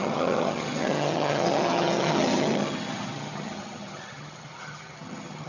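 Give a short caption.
A motor vehicle passing by in the street.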